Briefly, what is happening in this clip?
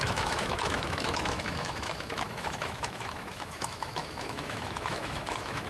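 Horses' hooves clip-clopping at a walk as a horse-drawn carriage passes, with irregular hoof strikes over the rumble of the moving carriage.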